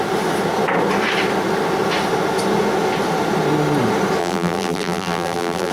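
Steady equipment hum with several faint steady tones, broken by a few short clicks and knocks, the loudest about half a second in, and a brief falling tone about three and a half seconds in.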